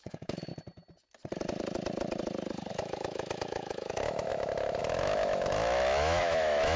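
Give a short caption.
Small two-stroke petrol engine of a handheld power auger running under load as it bores into peat soil, its revs wavering up and down.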